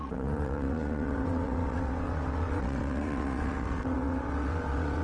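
Holden Torana SS's 355 stroker V8 pulling under acceleration, its pitch climbing steadily, dropping once about three seconds in at a gear change, then climbing again.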